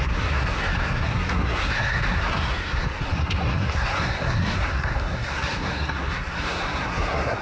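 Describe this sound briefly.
Wind buffeting the microphone and water rushing and slapping along the hull of a small sailing dinghy under way in strong wind, with scattered small knocks.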